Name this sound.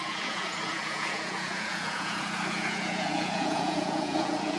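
vehicle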